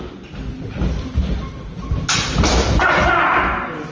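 Historical sabre bout exchange: fencers' feet thudding on a wooden floor, then about two seconds in a quick flurry of three sharp sabre strikes, followed by a louder half-second burst of sound as the exchange ends in a double hit.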